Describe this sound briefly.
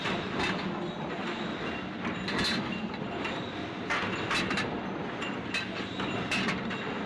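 Bolt deforming and thread rolling machine running with its inclined chain feed conveyor: a steady mechanical clatter broken by irregular sharp metallic clicks and clanks.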